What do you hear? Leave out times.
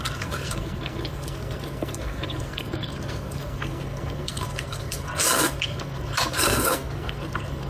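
A person slurping and chewing sweet potato glass noodles in hot-and-sour broth, close to the microphone: short wet slurps come in clusters with softer chewing between them, over a steady low hum.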